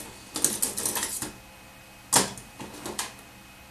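Hard tools clicking and clattering as they are picked through: a quick run of light rattles, then one sharper knock about two and a half seconds in, over a steady low hum.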